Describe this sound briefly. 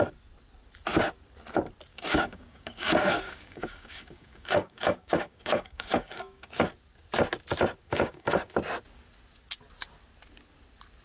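A large cleaver chopping long green peppers on a wooden cutting board.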